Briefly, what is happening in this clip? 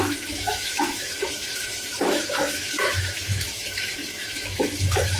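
Curry leaves sizzling and crackling as they fry in hot oil in a stainless steel kadai: a steady hiss broken by many sharp pops. A steel spoon stirs and clinks against the pan now and then.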